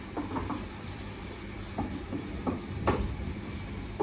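Scattered light knocks and clinks of a spoon against a pan and jars at the stove, about seven in all, over a low steady hum.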